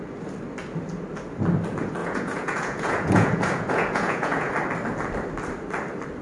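A small group clapping. It starts with scattered claps, fills out into steady applause about one and a half seconds in, and thins to a few claps near the end.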